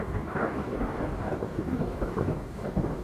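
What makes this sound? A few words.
noise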